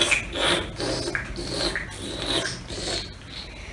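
Olive oil slurped from a tasting cup: a series of short, hissing sucks as air is drawn in through the teeth over the oil in the mouth, the way oil tasters aerate a sample.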